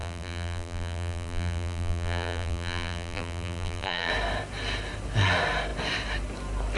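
A man breathing hard in distress: four loud gasping breaths about every second and a half, starting about three and a half seconds in, with fainter breaths before them, over a low steady hum.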